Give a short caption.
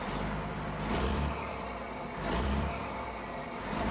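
Diesel engine of a 2005 Freightliner Columbia 120 sounding through a 6-inch Dynaflex straight exhaust stack.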